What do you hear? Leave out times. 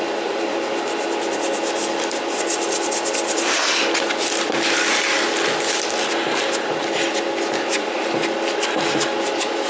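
Hands working sticky, high-hydration no-knead bread dough in a bowl: soft rustling and sticky crackling as it is folded and pressed down to degas it after its first rise.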